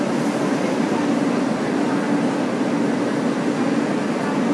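Steady hum of a stationary R143 subway car's ventilation and onboard equipment while the train stands at a station.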